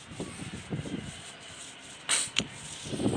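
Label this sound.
paint roller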